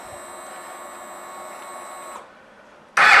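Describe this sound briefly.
A click.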